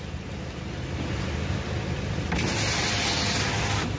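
Car's driver-door power window motor running as the glass is lowered. About two and a half seconds in there is a click, and after it the sound gets louder.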